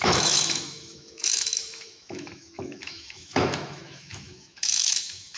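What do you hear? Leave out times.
Heavy four-jaw lathe chuck being seated on the spindle nose and tightened down with a key: irregular metal clanks, taps and ratcheting clicks.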